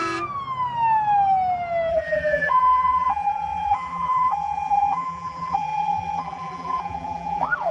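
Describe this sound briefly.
Sirens of several fire engines driving past in a convoy, overlapping: slow rising-and-falling wails, a fast yelp and a two-tone hi-lo pattern.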